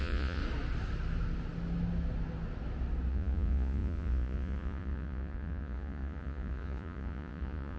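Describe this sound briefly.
A double-decker sightseeing bus driving past close by.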